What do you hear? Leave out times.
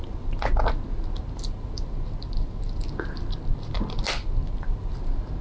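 The hard shell of a raw slipper lobster clicking and cracking as fingers pry it apart: a scattering of sharp cracks.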